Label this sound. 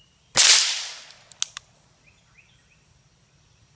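revolver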